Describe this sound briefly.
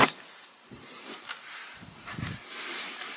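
Handling noise of a plastic Wi-Fi router being turned over in the hands and its hinged antennas moved.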